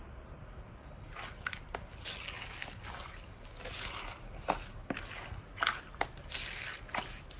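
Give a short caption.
Hands pressing, squeezing and stretching a clear purple slime packed with small beads, making dense, irregular crackling and popping clicks.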